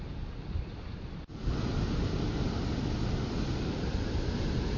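River in flood after heavy rain, its fast muddy water rushing through rapids in a steady noise of whitewater. After a brief break about one and a half seconds in, it comes back louder.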